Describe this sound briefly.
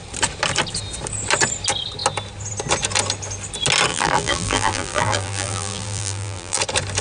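Scattered metallic clicks and clinks of bolts and hand tools against the metal gear-shifter base as the short shifter's mounting bolts are fitted and tightened.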